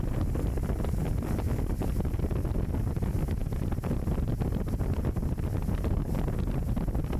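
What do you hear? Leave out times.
Small motorboat under way: its motor runs steadily, with wind buffeting the microphone and water rushing past the hull.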